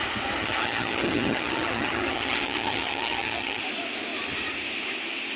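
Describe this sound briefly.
Ocean surf breaking and washing up a sandy beach, a steady rushing.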